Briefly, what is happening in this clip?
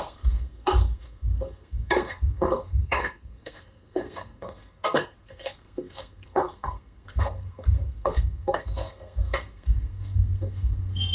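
Metal spoon scraping and tapping against the inside of a kadai, in quick irregular strokes, as rice flour and milk cream are stirred together over a low flame.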